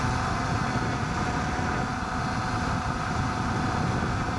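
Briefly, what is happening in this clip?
Brushless motors and propellers of an MJX Bugs 3 quadcopter running in flight, picked up by a camera mounted on the drone: a steady whine of several tones that shift in pitch now and then with the throttle, over a low wind rumble.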